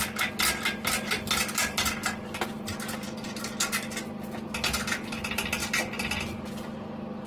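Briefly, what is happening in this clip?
20-ton hydraulic shop press being worked to press a ball joint into a steel control arm: a fast run of metallic clicks from the bottle-jack pump.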